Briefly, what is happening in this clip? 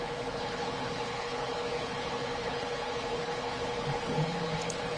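Steady room tone: an even hiss with a constant hum, and a few faint clicks scattered through it.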